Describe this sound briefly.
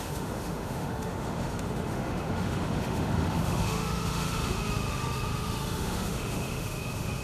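Road traffic: small-engined motorcycles and auto-rickshaws, with cars, running and passing steadily.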